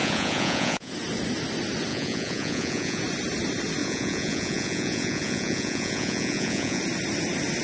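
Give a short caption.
Fast floodwater rushing over a washed-out spillway crossing, a steady, even rush of water.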